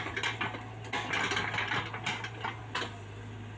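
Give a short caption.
Komatsu PC75UU mini excavator's diesel engine running steadily, with bursts of metallic clanking and rattling from the bucket and arm linkage as it digs and scoops soil. The clanking comes in three spells.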